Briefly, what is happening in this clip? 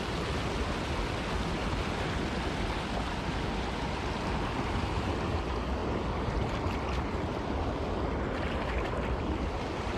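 Loud, steady rush of river water spilling over a low concrete dam into churning whitewater.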